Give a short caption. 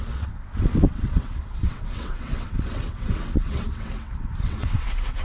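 Paintbrush scrubbing paint onto the textured surface of an electrical box in repeated rubbing strokes, with scattered sharp knocks and clicks of handling.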